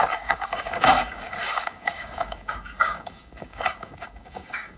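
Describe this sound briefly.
Plastic vacuum-cleaner attachments (Kärcher SV7 floor nozzle and brush heads) being handled and turned over: scattered clicks, knocks and rustles.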